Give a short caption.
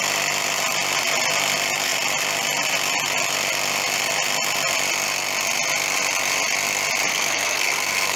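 Small electric piston air compressor running steadily.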